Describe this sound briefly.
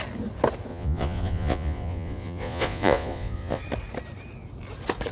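Skateboard on concrete.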